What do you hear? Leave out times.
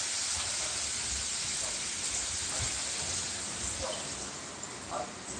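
Steady airy hiss from a running ceiling fan.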